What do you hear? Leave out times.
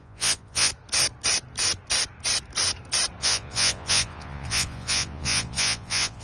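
Compressed-air spray gun spraying white gloss glaze.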